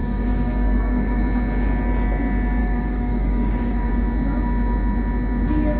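Subway car standing at a platform with its doors closed, its electrical equipment giving a steady hum with several high whining tones.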